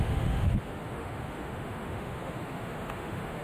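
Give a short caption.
Steady rushing noise with no distinct events.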